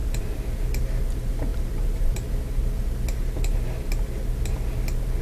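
Computer mouse clicking, a dozen or so short sharp clicks at an irregular pace of roughly two a second, as Street View is stepped along a road. A steady low hum runs underneath.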